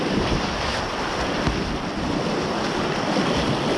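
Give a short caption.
Whitewater rapids rushing and splashing loudly around a whitewater kayak as it runs through the waves, heard from on board.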